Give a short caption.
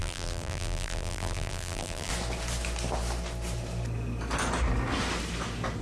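Scattered light knocks and clicks over a steady low hum.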